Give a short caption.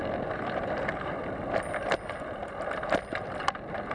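Mountain bike ridden fast along a dirt forest trail: a continuous rush of tyre and wind noise with frequent small clicks and rattles from the bike.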